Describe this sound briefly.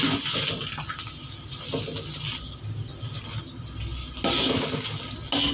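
Metal spatula scraping and knocking against a steel wok while water spinach is stir-fried, with a light sizzle underneath.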